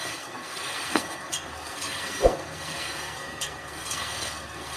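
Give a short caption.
Small homemade cup screen-printing machine.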